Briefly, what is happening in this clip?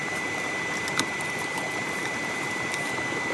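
A few faint clicks and rustles of hands working a plastic wiring-harness connector loose behind a car's dashboard. Under them runs a steady hiss with a thin, constant high-pitched tone.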